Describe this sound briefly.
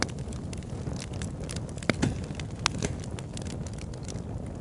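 Fireplace fire crackling faintly: irregular sharp pops and snaps over a low, steady rumble of flame.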